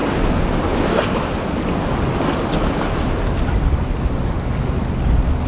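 Ocean surf washing against the inlet rocks, with wind buffeting the microphone as a steady low rumble.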